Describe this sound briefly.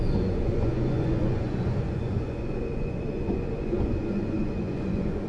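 A PKP Intercity electric multiple unit running past along the platform.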